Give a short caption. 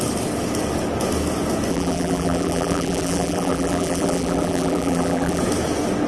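Horizontal ribbon blender running: steady mechanical drone of the drive motor and gearbox turning the ribbon agitator, with a constant low hum.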